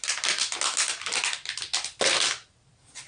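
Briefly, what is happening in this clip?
Plastic packaging bags crinkling and rustling as 3D printer kit parts are handled and laid out.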